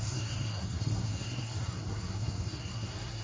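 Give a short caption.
A steady low motor hum throughout, under a constant high insect drone and a few short, thin, high chirps.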